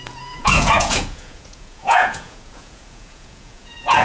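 Dog barking in three short bouts: one under a second in, a brief one about two seconds in, and another starting near the end.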